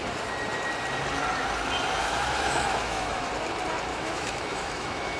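Street traffic: a vehicle engine running with a low rumble that swells slightly in the middle, under faint voices.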